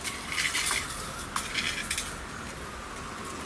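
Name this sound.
footsteps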